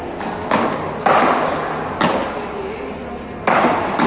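Beach tennis paddles hitting the ball back and forth in a rally: five sharp pops at uneven intervals, the loudest a little over a second in, each echoing briefly in a large indoor hall.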